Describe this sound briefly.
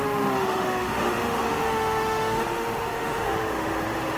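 Gas-powered ice auger engine running under load as it drills through river ice, its pitch repeatedly sagging and recovering as the bit bites into the ice.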